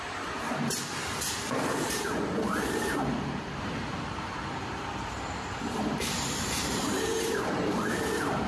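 Flatbed screen printing press cycling twice, about five seconds apart. Each cycle has short pneumatic hisses and a motor whine that rises, holds, then falls as the print stroke runs.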